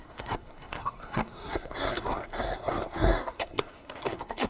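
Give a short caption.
Giant panda chewing bamboo: irregular crunching and snapping of stalks, with leaves rustling.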